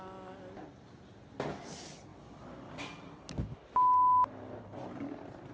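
A steady single-pitched beep tone, about half a second long and the loudest sound, comes about four seconds in; it is the kind of beep edited in over a video. Around it are a few short knocks.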